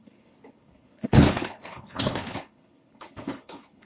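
Door being handled: two thumps about a second apart, the first the loudest, then a few lighter clicks and knocks.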